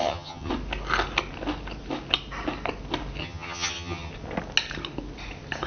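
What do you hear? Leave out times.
Close-up eating sounds: mouthfuls of fried instant noodles being taken in and chewed, with wet clicks and smacks throughout.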